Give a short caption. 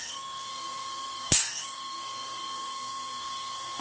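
Spark discharges of a 12,000-volt Cockcroft-Walton generator snapping across an air gap between a wire and a bolt.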